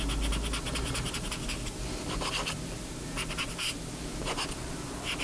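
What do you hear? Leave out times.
Small hand-held ink blending tool rubbing over coloring-book paper in quick, short scratchy strokes as ink is worked in, with a few louder scrapes now and then.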